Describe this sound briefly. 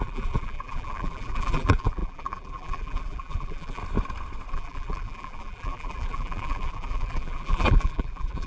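Electric mountain bike rolling fast down a loose gravel and rock track: tyres crunching over stones, the bike rattling, and sharp knocks as it hits rocks, over a steady high whine.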